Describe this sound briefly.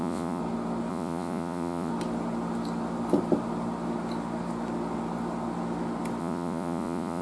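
Steady low electrical hum, with a handful of sharp clicks and taps scattered through it from tools and hands on the tube tester's metal chassis.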